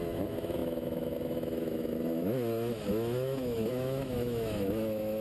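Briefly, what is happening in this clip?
GasGas enduro dirt bike's engine being ridden hard, its pitch climbing and dropping again and again as the throttle is opened and shut and the gears change.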